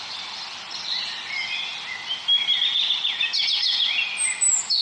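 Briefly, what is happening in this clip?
Small songbirds chirping.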